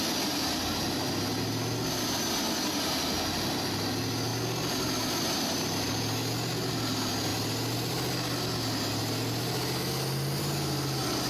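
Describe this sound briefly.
Liebherr D9508 V8 diesel engine running on a test bench. It runs steadily.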